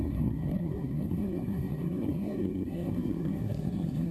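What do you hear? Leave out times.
SK Modified race cars' V8 engines running at racing speed.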